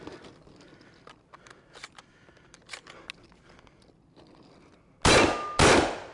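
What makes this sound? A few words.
shotgun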